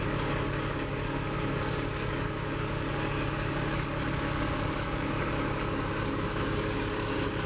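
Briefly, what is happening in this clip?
Mack MP7 inline-six diesel in a 2013 Mack side-loader garbage truck, idling steadily.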